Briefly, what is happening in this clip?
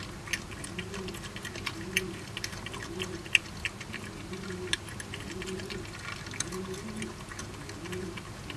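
Badgers eating, with faint crunching clicks as they chew.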